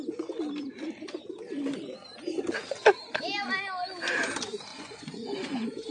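Many domestic pigeons cooing together, a continuous low, wavering murmur, with a sharp click about halfway through.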